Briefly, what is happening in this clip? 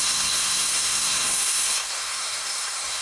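Face mill cutting across the metal base of a dividing-head tailstock on a vertical knee mill: a steady, squealing machining whine with high ringing tones.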